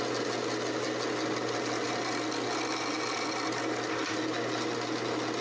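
Bench drill press running steadily, with a constant motor hum, as a small bit bores a pilot hole through a wooden dowel.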